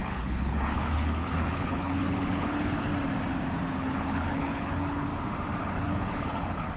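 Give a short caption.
Downtown street traffic: a steady rumble of cars and buses.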